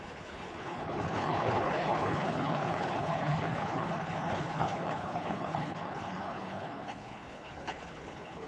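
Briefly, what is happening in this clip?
Electric trams and road traffic passing on a city street.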